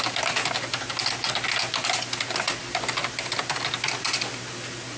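Typing on a computer keyboard: quick runs of key clicks for the first three seconds, thinning to a few isolated key taps after that.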